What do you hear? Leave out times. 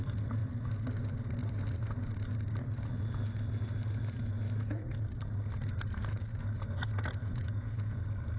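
Mountain bike riding down a dirt forest singletrack, heard through a handlebar-mounted camera: a steady low rumble from the tyres and the camera shaking on the bars, with frequent rattles and clicks from the bike over bumps.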